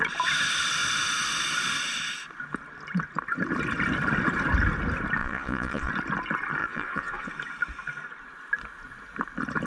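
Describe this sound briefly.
Scuba diver breathing through a regulator underwater.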